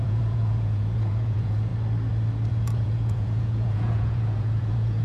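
Steady low drone of a ship's engine over a faint background hiss, with a couple of brief high clicks about two and a half seconds in.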